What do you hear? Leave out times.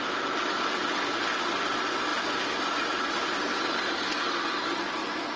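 Drill press running steadily with a high-speed steel drill bit pressed against a hard cast-iron casting. The bit fails to cut the iron.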